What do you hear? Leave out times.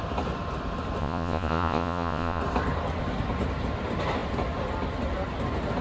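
Electric train running at speed on straight track, heard from inside the front of the train: a steady rumble of wheels on rail.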